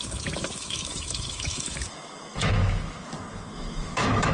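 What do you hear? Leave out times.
Clatter and knocks of metal camp-cooking gear being handled and set out.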